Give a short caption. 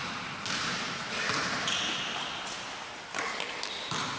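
Basketballs bouncing on an indoor court floor in a sports hall, a handful of sharp thuds at irregular intervals over the general noise of play.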